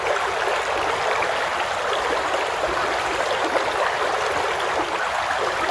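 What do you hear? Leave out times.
Creek water flowing steadily over a shallow, stony riffle.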